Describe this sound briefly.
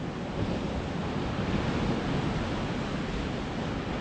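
Sea waves breaking and washing against a rocky shore: a loud, continuous rush that swells with each breaking wave.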